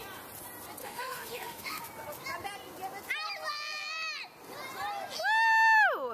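Young children playing and calling out, with two long, high-pitched cheering shouts: one about three and a half seconds in, and a second, very loud and close one near the end that drops in pitch as it ends.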